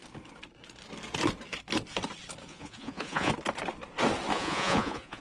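Cardboard and plastic packaging being handled: a white inner box sliding out of an orange model-train-car box, with irregular scrapes, light knocks and rustles, loudest about three and a half to four and a half seconds in.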